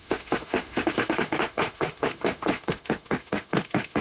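Large cleaver chopping grilled kokoreç on a plastic cutting board in fast, even strikes, about five a second, sparse at first and steady and louder from about a second in.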